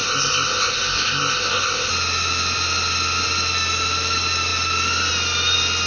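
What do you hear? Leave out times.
Motors and propellers of a BetaFPV Aquila16 tiny-whoop FPV drone whining steadily at a high pitch.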